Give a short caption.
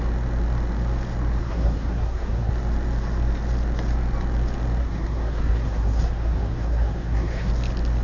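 A steady low hum, with faint soft scrapes and taps of a silicone spatula spreading meringue over a casserole in a ceramic dish.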